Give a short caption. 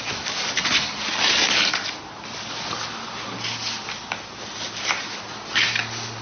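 A cloth rubbing metal polish over a brass lever door handle and its backplate, with soft scuffing on cardboard. A few sharp knocks as the handle is handled.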